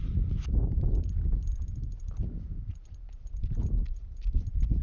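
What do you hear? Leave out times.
Spinning reel being cranked in uneven bursts as a hooked fish is reeled up through an ice-fishing hole, over a low rumble.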